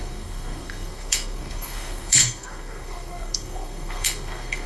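Disposable lighter being flicked by thumb: three sharp clicks, the middle one the loudest.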